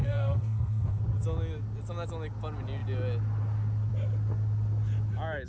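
BMW Z3 roadster driving with the top down: a steady low engine and road drone in the open cabin, with voices over it during the first few seconds. The drone drops slightly in pitch about two seconds in and breaks off near the end.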